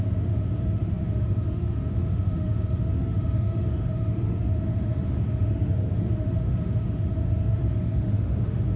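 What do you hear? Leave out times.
Inside the cabin of a Boeing 787-9 climbing out after takeoff: the steady roar of the jet engines at climb power and the airflow, with a steady whine held at one pitch.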